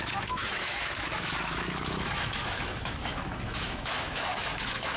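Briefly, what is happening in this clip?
Crushed aluminium cans clattering and scraping on asphalt as they are gathered up by hand and pushed along with a stick: many small irregular clicks and rattles. Steady traffic rumble and voices underneath.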